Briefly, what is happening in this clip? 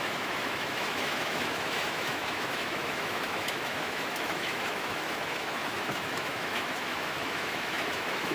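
Steady hiss of rain falling, mixed with a pan of snails in coconut milk bubbling at a hard boil.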